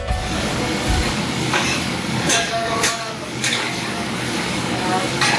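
Chopped tomatoes and capsicum frying on a large flat metal griddle (tawa), stirred and scraped with a metal spatula, with several sharp clanks of the spatula on the griddle.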